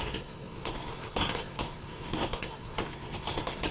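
Computer keyboard typing: irregular key clicks, some in quick runs of several keystrokes.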